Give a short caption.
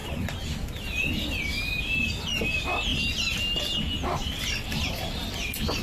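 Birds calling: many short high chirps.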